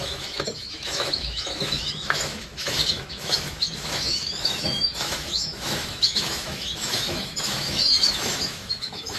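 Small cage birds giving short high chirps, over a run of quick clicks and rustling from dry seed husks being pushed along the cage tray and birds hopping and fluttering in the wire cages.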